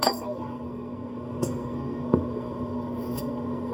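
Kitchen knife cutting broccoli stalks and florets being snapped apart: about five short, sharp clicks and snaps spread through, over a steady electrical hum.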